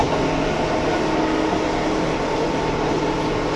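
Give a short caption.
Seibu 2000 series electric train running at steady speed, recorded from inside the car: loud motor and gear whine holding a steady pitch over the continuous rumble of wheels on rail.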